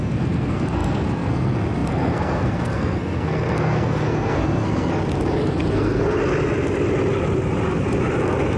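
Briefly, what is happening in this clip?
A B-17 Flying Fortress with four Wright R-1820 Cyclone radial engines drones steadily in a low pass.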